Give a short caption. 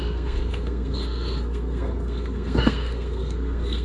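Soft crunching and rustling of shredded lettuce and toasted bread as it is handled and pressed into a hot dog bun, over a steady low hum.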